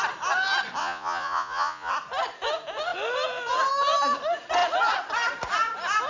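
Several women laughing together, overlapping laughs and giggles with no break.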